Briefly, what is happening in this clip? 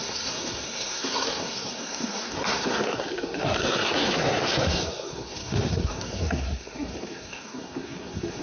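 Water and loose shards of breaking-up lake ice washing and rustling against a kayak as it moves through the ice floe.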